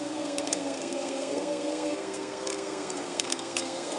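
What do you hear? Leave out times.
A steady machine hum runs throughout, with scattered light clicks and ticks of a hand tool working the front brake caliper bracket bolts.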